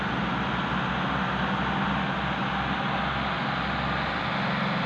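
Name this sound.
tractor engine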